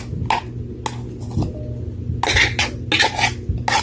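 Cut strawberries dropping into a bowl from a plastic cup while a plastic spoon scrapes and taps them out: a string of light knocks and clinks, busiest about two and a half to three and a half seconds in.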